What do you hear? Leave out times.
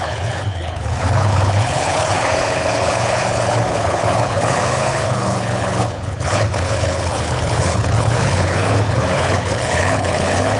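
Lifted mud-bog truck engines running and revving, their pitch rising and falling repeatedly as they work through deep mud.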